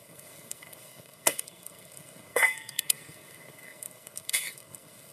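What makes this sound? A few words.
pot lid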